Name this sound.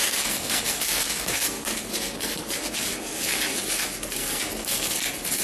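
plastic wrap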